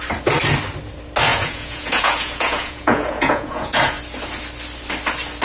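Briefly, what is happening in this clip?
Kitchen dishes and utensils being handled.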